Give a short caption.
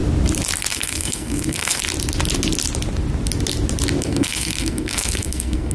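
Clear plastic bag crinkling and crackling as a foam squishy toy sealed inside it is squeezed and turned in the hands.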